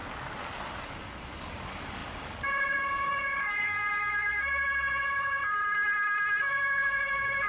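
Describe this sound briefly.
Sirens of Swedish emergency vehicles: alternating two-tone notes stepping up and down over a steady held tone, as several sirens overlap.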